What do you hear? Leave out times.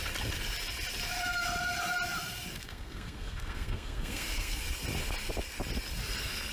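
Mountain bike rolling fast down a dirt trail, with a steady rumble of tyres and wind buffeting the camera microphone. Its disc brakes give several short squeals as they are dragged, a sign of worn brake pads in the rider's view.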